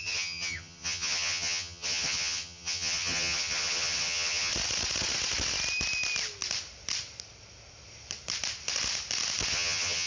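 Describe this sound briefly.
World Class Fireworks 'Whatchamacallit' fountain burning, with a loud, crisp, dense crackle over a spraying hiss.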